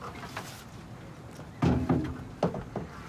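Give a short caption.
A few sharp wooden knocks and thumps from a sailboat's companionway ladder being handled and shifted.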